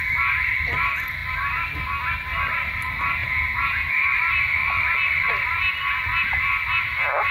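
Pine Barrens tree frog calling: short, nasal honking notes repeated at an even pace throughout, over a steady high-pitched drone.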